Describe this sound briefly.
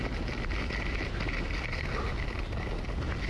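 Wind buffeting the microphone during a fast downhill ski run, mixed with the hiss and scrape of skis over groomed snow.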